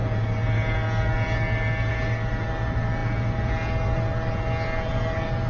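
Steady drone of a car cruising at high speed, heard inside the cabin: a constant engine note with road and wind noise, with no change in pitch.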